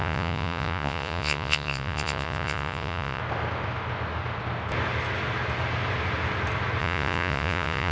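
Steady low hum and hiss, with a few light metallic clicks about two seconds in as a wrench and steel bracket are worked against the transmission nose-cone studs; the hiss grows louder about five seconds in.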